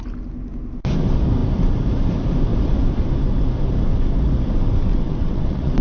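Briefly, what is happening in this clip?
A low steady hum inside a van with a few faint clicks.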